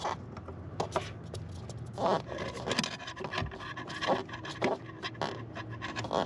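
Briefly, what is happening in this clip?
Hands and tools working at a truck camper slide-out's roller bearing mount: scraping and rubbing against the metal slide rail.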